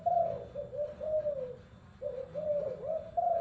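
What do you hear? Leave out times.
Spotted dove cooing.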